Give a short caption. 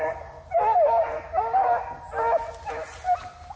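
Petits Bassets Griffons Vendéens baying in quick, overlapping calls, a pack of hounds giving tongue on a rabbit's trail.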